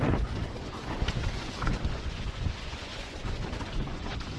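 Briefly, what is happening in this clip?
Wind buffeting an action camera's microphone over the rumble of mountainboard wheels rolling down a wet dirt trail.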